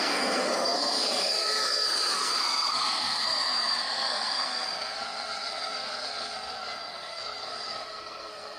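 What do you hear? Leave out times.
Dynamax Xtreme Pro 127 mm electric ducted fan of a large RC model jet, whining steadily at or near full throttle in flight.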